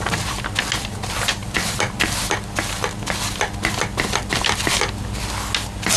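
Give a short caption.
Wide bristle brush stroking acrylic gel medium onto a sheet of linoleum: a quick run of short, scratchy brush strokes.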